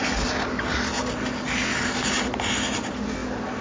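Yellow wooden pencil scratching on lined notebook paper in short drawing strokes, busiest in the first three seconds and fainter near the end.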